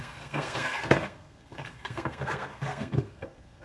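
A package being opened by hand: scattered rustling and handling of the packaging, with a sharp knock about a second in.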